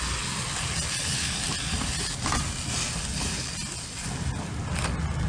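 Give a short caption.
A kitchen knife chops mustard greens on a wooden cutting board in a series of sharp, uneven chops.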